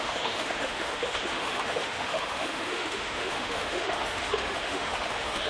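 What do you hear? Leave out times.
Steady, even rushing noise, like running water, with a few faint, brief high-pitched sounds scattered through it.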